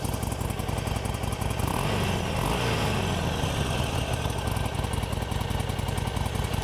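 Harley-Davidson Sportster 48's 1200cc air-cooled V-twin idling steadily through its factory exhaust.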